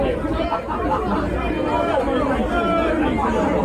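Background chatter of a crowd: many people talking at once, with no single voice standing out.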